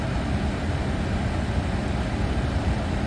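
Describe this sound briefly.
Steady low rumble and hiss of a Boeing 747 flight deck's background noise.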